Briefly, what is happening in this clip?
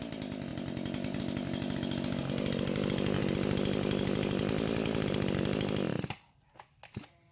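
Small Mitsubishi T140 two-stroke brush-cutter engine head, 23cc, recoil-started with a few pulls.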